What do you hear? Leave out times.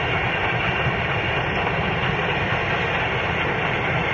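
Narrow-gauge train running, a steady rumble that grows gradually louder as it draws nearer.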